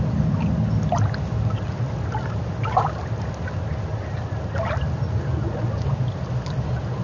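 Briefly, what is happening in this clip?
Water heard through a submerged camera as a dog paddles overhead.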